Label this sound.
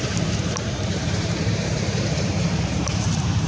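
background rumble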